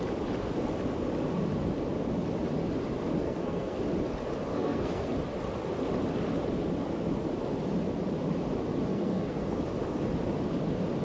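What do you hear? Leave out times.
Turbulent river water pouring over a low-head dam and churning through the rocks below it: a steady, deep rushing with no break.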